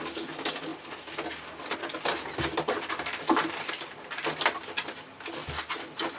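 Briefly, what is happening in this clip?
Cardboard box and packing material being handled: irregular rustling, scraping and light knocks and squeaks as the packing is worked loose by hand.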